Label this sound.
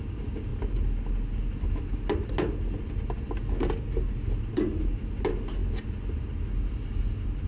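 cordless drill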